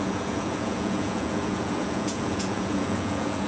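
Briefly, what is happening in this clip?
1961 Schindler elevator in motion: a click.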